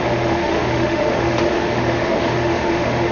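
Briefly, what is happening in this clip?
Steady mechanical hum of workshop equipment.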